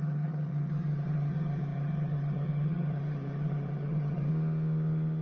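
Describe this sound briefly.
Boat outboard motor running at a steady speed while under way, one constant unchanging drone.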